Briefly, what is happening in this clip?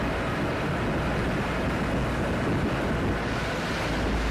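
Steady engine and road noise of a small goods vehicle driving along, an even rush with no breaks.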